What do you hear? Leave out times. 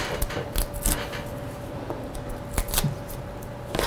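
Hands handling paper card and a plastic stamp sheet on a craft mat: scattered faint clicks, taps and rustles, over a faint steady hum.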